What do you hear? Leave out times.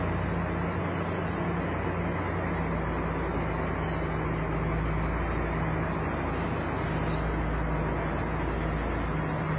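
Heavy truck's engine running steadily with a low hum, under a steady rushing noise.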